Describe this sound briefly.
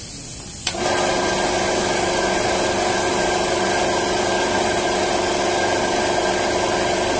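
Compressed-air paint spray gun hissing as a coat of paint goes onto wooden wardrobe panels.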